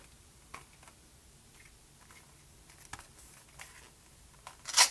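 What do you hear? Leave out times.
Cardboard and plastic packaging handled and opened by hand.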